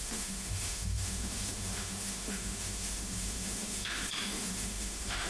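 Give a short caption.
Prawns frying in a thick, dried-down masala in a nonstick kadai, sizzling steadily, with the masala at its frying stage. A wooden spatula stirs and scrapes across the pan several times.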